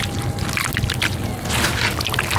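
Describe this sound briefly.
A red dirt block crumbled by hand over a basin of muddy water: gritty crunching and crackling as it breaks, with crumbs and clumps dropping into the water and sloshing.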